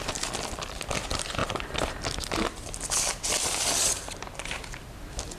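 Paper being handled as an envelope is torn open and the letter inside is pulled out: crinkling and rustling throughout, with a louder, longer stretch of paper noise about three seconds in.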